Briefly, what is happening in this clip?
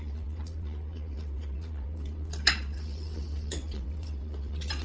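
Metal forks and spoons clinking and scraping against ceramic plates and bowls as two people eat.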